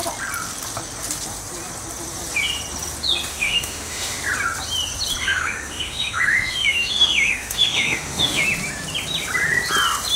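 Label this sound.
birds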